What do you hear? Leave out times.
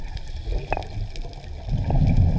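Underwater sound picked up by a diver's camera: a steady low rumble of water moving against the camera, with gurgling and scattered clicks.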